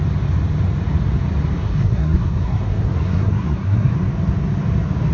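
Jet airliner cabin noise during a roll along the runway: a steady, loud low rumble from the engines and the runway. A faint click comes near the end.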